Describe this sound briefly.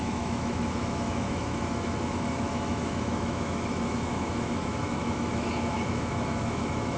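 A standing Amtrak Northeast Regional train idling, giving a steady mechanical hum with several steady tones.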